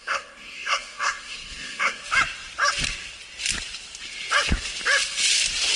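Hunting dogs barking in short, repeated yelps, about a dozen spread irregularly, some in quick pairs: hounds giving voice as they work through the cover in the drive.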